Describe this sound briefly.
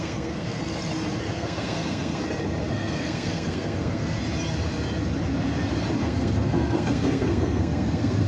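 Double-stack intermodal freight train of container well cars rolling past, a steady rumble and rattle with rhythmic clicking of steel wheels over the rail joints.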